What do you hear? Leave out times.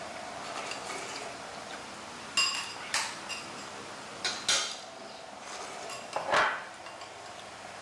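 Chopsticks and spoons clinking against ceramic rice bowls and a metal pan during a meal: several sharp, ringing clinks.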